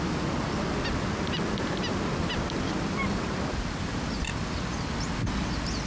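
Nene (Hawaiian geese) giving a series of short, faint calls over a steady low rumble, with one low thump about a second before the end.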